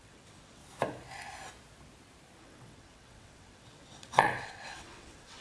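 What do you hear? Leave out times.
Kitchen knife halving cherry tomatoes on a bamboo cutting board.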